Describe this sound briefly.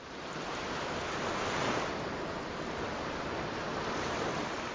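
Rushing water of a cruise ship's wake churning behind the stern, with wind.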